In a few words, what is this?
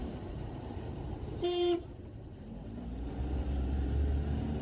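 car horn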